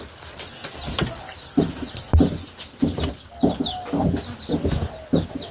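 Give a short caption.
Chickens clucking in the background, with a few sharp knocks.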